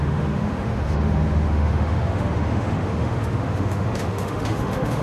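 Street traffic with a large vehicle's engine idling, a low steady hum under the general noise of the road.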